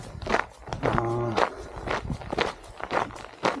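Quick footsteps crunching on a gravel track at a brisk jogging pace, about two steps a second, with a short burst of the walker's voice about a second in.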